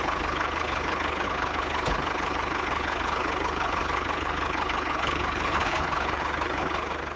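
Tractor engine running steadily with a fast, even chugging pulse. A single click about one and a half seconds in.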